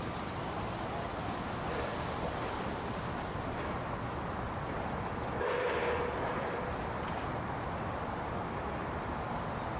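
Steady outdoor street ambience of traffic and wind. About five and a half seconds in, one sudden loud bang rings on briefly with a held tone before it fades.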